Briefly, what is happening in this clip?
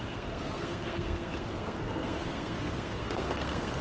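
Steady outdoor background hiss.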